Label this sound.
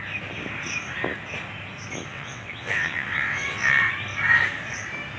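crow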